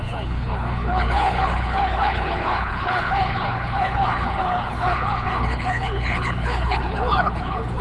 Zhongshan N. Rd., Taipei City - Shame democracy
government dispatched police to deal with students, Protest, University students gathered to protest the government, Occupied Executive Yuan
Riot police in violent protests expelled students, All people with a strong jet of water rushed, Riot police used tear gas to attack people and students
Binaural recordings